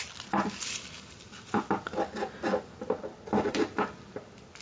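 Small hard candle holders clicking and knocking as they are handled and set down on a wooden tabletop, in several short clusters of light taps. A brief rustle of tissue paper comes at the start.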